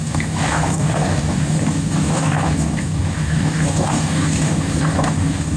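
Small sea waves lapping and trickling faintly among shoreline rocks, in irregular soft splashes, over a steady low hum.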